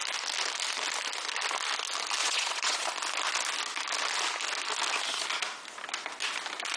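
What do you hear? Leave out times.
Plastic packaging crinkling and crackling, with many sharp clicks, as a poly mailer bag is slit open with a utility knife and a clear plastic bag of filament coils is handled.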